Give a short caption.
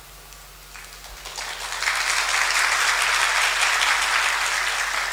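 Applause.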